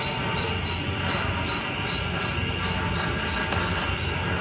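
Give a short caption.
A pot of aloe vera pieces at a steady boil on a portable gas cassette stove, with a steady hiss.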